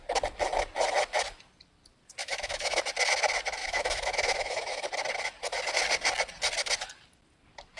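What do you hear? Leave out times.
Pencil drawing fast on paper: rapid scratchy strokes in bursts separated by short pauses.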